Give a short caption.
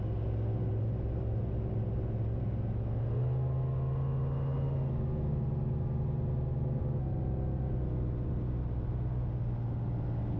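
2007 Mercury 250 hp 3.0-litre EFI V6 two-stroke outboard running under way.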